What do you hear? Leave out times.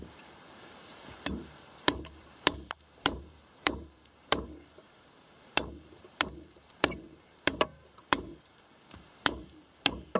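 Ontario RTAK II, a large fixed-blade knife, chopping into a fallen log.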